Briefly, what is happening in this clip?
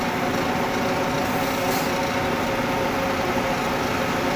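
Slow-moving heavy-haul rig of multi-axle modular trailers and diesel tractor trucks.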